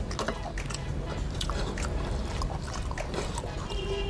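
Fingers mixing rice with curry on a plate, making irregular wet, sticky clicks and squelches, with eating sounds.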